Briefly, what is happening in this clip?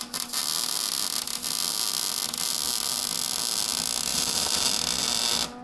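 Wire-feed welder arc crackling steadily as steel tubing is tack-welded.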